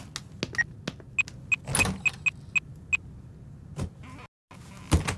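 Mobile phone keypad beeping as a number is dialled: a quick run of about seven short, high beeps over a second and a half, among soft clicks and a light knock.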